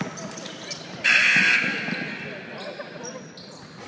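A basketball being dribbled on a hardwood gym floor, the bounces echoing in the hall, among players' distant voices. A bit over a second in comes a loud burst of hiss lasting about half a second.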